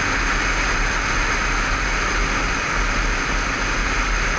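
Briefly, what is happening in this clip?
Honda CBF500 parallel-twin motorcycle being ridden at a steady road speed: a constant rush of wind over the camera microphone.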